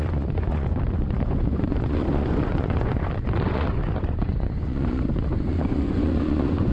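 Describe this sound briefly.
Honda Transalp 650's V-twin engine running under way on a dirt track, its note rising and falling with the throttle, under heavy wind noise on the camera microphone.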